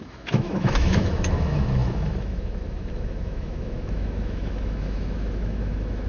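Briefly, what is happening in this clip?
The electric power window motor of a 1967 Cadillac Eldorado running the door glass, a whine that bends in pitch as the glass travels, in two spells, over a steady low hum.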